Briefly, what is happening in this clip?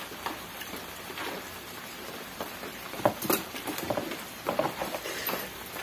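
Close eating sounds, wet chewing and lip smacks with fingers working rice on a steel plate, over a steady hiss of rain.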